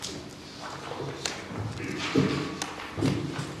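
Meeting-room background noise in a large hall: a few sharp clicks and low thumps, with faint voices in the second half.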